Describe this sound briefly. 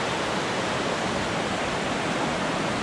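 Rushing mountain creek: water tumbling over rocks in a steady rush.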